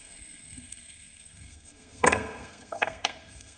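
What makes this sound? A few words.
ball bearing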